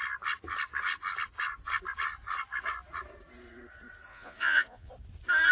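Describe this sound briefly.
A flock of white domestic ducks and chickens calling.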